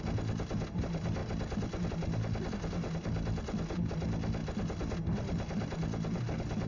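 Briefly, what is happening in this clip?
Machine gun firing in long rapid automatic bursts, with a few brief breaks between bursts.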